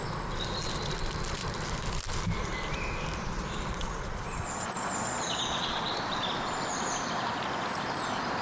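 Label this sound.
outdoor ambience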